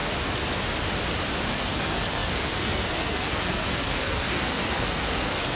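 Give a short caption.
Steady rush of flowing river water, an even hiss that keeps the same level throughout.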